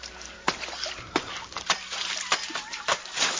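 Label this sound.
chopping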